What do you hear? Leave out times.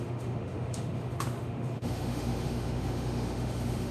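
Wet squishing and scattered short clicks and cracks of crab-leg shells being pulled apart by hand and the meat eaten, over a steady low hum.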